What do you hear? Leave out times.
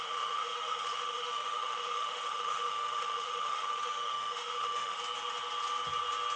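Mini mill spindle motor running steadily at speed with its drill bit spinning free, not yet cutting: a steady whine of several pitches.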